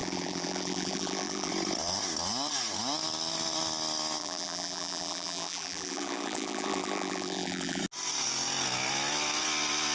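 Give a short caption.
Husqvarna two-stroke chainsaw running under load as it rips lengthwise through a bayur log.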